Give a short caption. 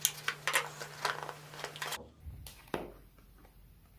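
Hands working a cardboard smartphone box: a quick string of small clicks and scratchy rustles as its seal is pulled.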